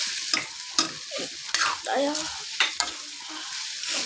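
Shredded chicken sizzling in a wok as it is stir-fried. A plastic spoon scrapes and knocks against the pan several times.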